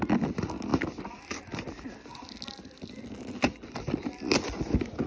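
Hands opening a cardboard toy box: cardboard crackling and scraping close to the microphone, broken by several sharp taps and knocks.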